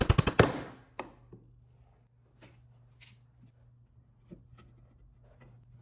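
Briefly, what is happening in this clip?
A steel hand chisel scraping and paring in a wooden mortise: a short scraping rasp.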